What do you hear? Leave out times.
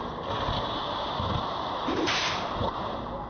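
Concrete line pump running steadily, pushing concrete through the hose into a footing form.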